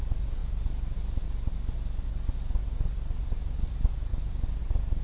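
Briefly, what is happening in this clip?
Crickets trilling steadily in a high pitch, over a loud steady low rumble.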